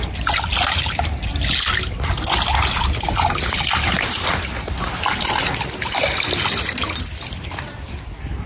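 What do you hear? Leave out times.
Small, irregular splashes, drips and trickles of water as hands dip and work in the shallow water at the bank's edge.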